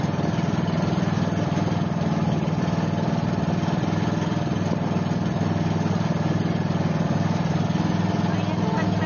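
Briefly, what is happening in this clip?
Engine of a motorized outrigger boat (bangka) running steadily under way, a loud, even drone with no change in speed.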